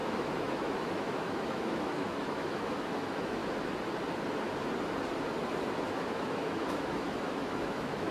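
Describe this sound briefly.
Steady, even hiss of background noise with no distinct events; the hand-rolling of the grape leaves makes no audible sound above it.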